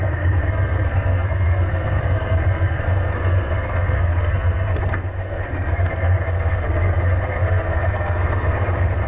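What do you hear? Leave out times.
Cruiser motorcycle engines running, mostly at idle, heard through a camera mounted on one of the bikes, with a steady low rumble.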